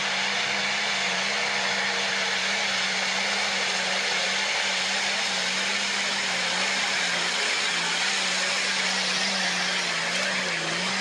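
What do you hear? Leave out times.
Nissan Patrol 4x4's engine held at high revs under load as it climbs loose rock, a steady, slightly wavering drone under a loud hiss.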